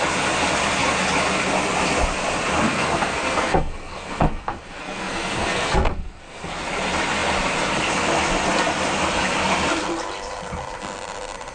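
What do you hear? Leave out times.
Kitten fur rubbing and scraping against the camera microphone.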